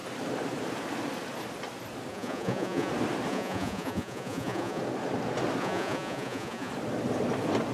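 Sea water rushing and splashing past a sailboat's hull through choppy open-ocean waves, mixed with wind buffeting the microphone; the wash swells and eases every second or two.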